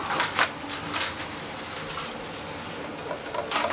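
Food-prep handling sounds: a few short clicks and rustles from metal tongs and a paper towel being torn off a roll, over the steady hiss of oil bubbling in a deep fryer.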